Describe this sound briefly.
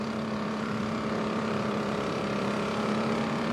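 Fire engine's motor running steadily at raised speed, as when driving its pump to feed hose lines.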